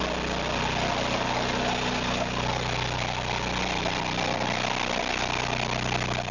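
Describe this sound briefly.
Shaker on a mud recycler running: its electric vibrator motor hums steadily as mud slurry passes over the vibrating screen.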